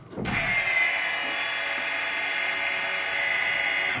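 The DJI Phantom's brushless motors spinning with no propellers fitted: a steady, high-pitched whine of several tones that starts abruptly about half a second in and cuts off at the end.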